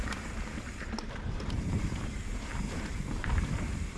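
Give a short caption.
Mountain bike rolling down a dirt singletrack: a steady rumble from the tyres and the ground.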